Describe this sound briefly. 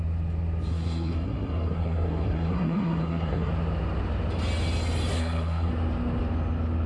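Diesel locomotive hauling a freight train approaches and passes close by, its engine a steady deep drone.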